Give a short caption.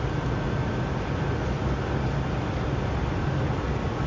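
Steady, loud roar of a glassblowing hot shop's gas-fired furnace and glory hole burners and their blowers, with a low hum underneath.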